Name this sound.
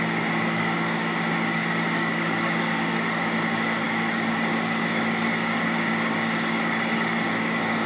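machine hum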